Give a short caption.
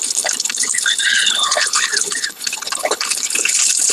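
Fish pieces coated in salt and turmeric frying in hot oil in a large wok: a steady high sizzle with frequent small crackling pops of spitting oil.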